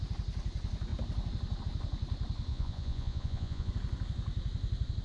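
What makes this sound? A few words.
engine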